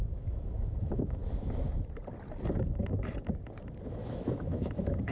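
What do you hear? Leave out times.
Wind buffeting the microphone over water slapping and sloshing around a fishing kayak, with a few sharp clicks and knocks from on board.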